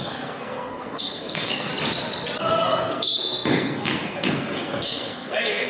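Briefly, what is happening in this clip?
Basketball game sounds in a large echoing gym: a basketball bouncing on the wooden court, short high squeaks of sneakers, and the voices of players and spectators.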